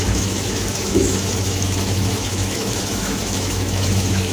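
Brinjal-and-potato gravy simmering in a kadai, a faint steady sizzle over a low steady hum.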